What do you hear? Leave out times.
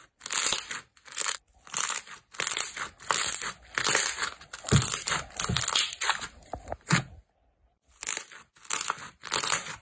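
Hands pressing and poking slime.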